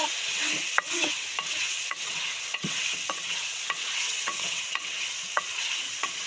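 Chicken and chopped onion frying in hot ghee in a metal pot, with a steady sizzle. A wooden spoon stirs them, knocking and scraping against the pot in frequent sharp clicks.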